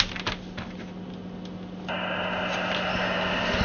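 A few clicks as a loudspeaker is plugged in. About two seconds in, the ICOM IC-201 receiver's SSB hiss comes up through the speaker, narrow-band and slowly growing louder. A steady low hum runs underneath.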